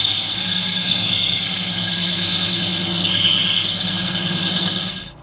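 Metal lathe cutting steel: the tool bit squeals at a high pitch as it faces the end of a broken pinion shaft, over the steady hum of the lathe's motor. The cutting stops suddenly near the end.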